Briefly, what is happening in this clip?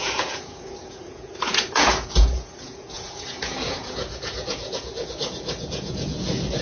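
Gloved hands rubbing and smoothing a self-adhesive magnetic sheet down onto a 3D-printer's aluminium bed, with the paper backing rustling as it is peeled away. Several short sharp clicks and a few brief bursts of rustling stand out over a faint steady background.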